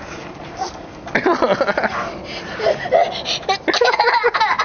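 Young children laughing, a run of short giggles starting about one and a half seconds in.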